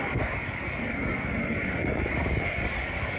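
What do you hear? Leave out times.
Beach ambience: small waves washing onto the shore under a steady rush of noise, with faint voices in the background.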